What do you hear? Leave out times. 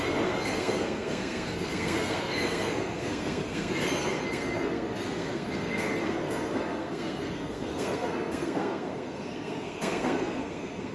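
R160 subway train running through the station at speed without stopping: a steady, loud rumble of steel wheels on the rails.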